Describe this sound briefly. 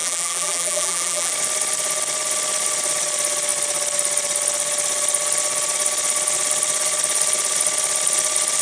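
Film projector running: a steady mechanical whirr with a high whine that drifts slightly in pitch, over constant hiss.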